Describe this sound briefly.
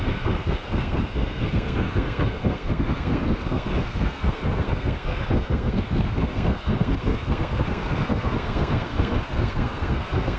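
Rhaetian Railway metre-gauge train running at speed: a steady rushing rumble, with wind buffeting the microphone.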